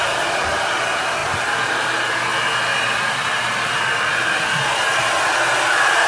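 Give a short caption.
Handheld hair dryer running continuously, blowing air through long hair as it is dried, with a steady rushing sound.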